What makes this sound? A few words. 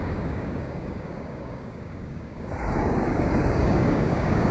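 ocean waves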